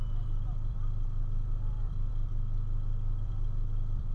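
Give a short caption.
Volkswagen Polo 1.6 engine idling steadily, heard from inside the cabin while the car stands still.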